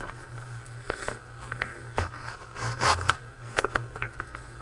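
Scattered light clicks and scrapes of trading-card boxes and packaging being handled, over a steady electrical hum.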